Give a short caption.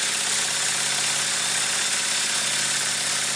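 Stuart S50 model horizontal steam engine running on steam from a small vertical boiler, its exhaust hissing with a light mechanical rattle.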